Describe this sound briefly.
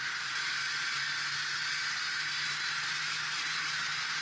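Polaris Indy Sport 340 snowmobile's two-stroke engine running under way.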